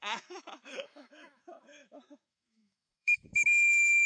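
A loud, steady, high-pitched whistle blast: a short pip, then a single held blast of under a second that cuts off abruptly.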